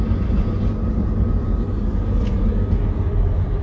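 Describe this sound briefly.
Scania P truck's diesel engine idling steadily, heard from inside the cab.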